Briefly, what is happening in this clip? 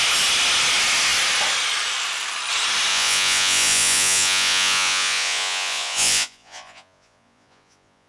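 Yellow DeWalt angle grinder with a cut-off disc cutting through a metal pipe, throwing sparks. It runs in several long passes.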